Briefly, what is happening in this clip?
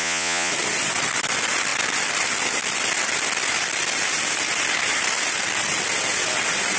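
Heavy rain pouring down: a dense, steady hiss with a crackling patter.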